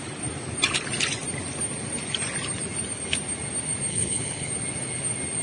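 Shallow stream water trickling steadily over rocks, with a few brief clicks about a second in and again past three seconds, and a thin steady high-pitched tone above it.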